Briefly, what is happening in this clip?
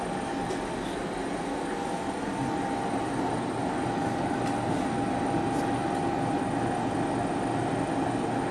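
Vertical ice-cream batch freezer running steadily with a constant whine, its dasher churning the liquid mix as it begins freezing. The machine is just after start-up.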